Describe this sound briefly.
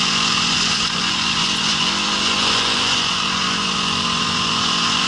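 Off-road vehicle engine running under changing throttle, its pitch rising and falling, over a steady high hiss.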